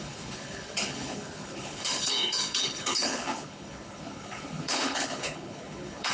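Metal spatula knocking and scraping against a metal wok while stirring. There are single clacks, then a quick run of them in the middle, then two sharp knocks near the end.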